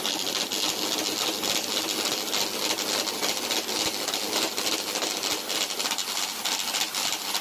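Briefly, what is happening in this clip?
Dog mill running with a dog galloping on its belt: a fast, steady clatter of the belt and rollers under the paw strikes.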